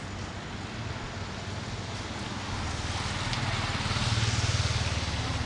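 A vehicle passes on the wet road, its low engine rumble and tyre hiss swelling to a peak about four seconds in and then fading, over a steady wash of rain noise.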